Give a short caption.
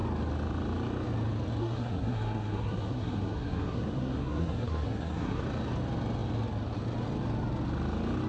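Yamaha Kodiak 700 ATV's single-cylinder engine running under way on a dirt trail, its pitch rising and falling with the throttle.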